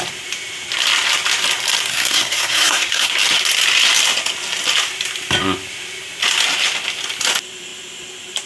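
Crinkly plastic noodle packaging rustling and crackling in quick bursts as it is handled, with one dull knock about halfway through; the crinkling stops about three-quarters of the way in.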